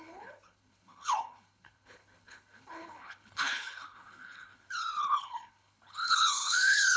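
Six-month-old baby babbling and letting out high-pitched squeals. There is a quick sharp one about a second in, and the longest squeal, rising and falling, comes near the end.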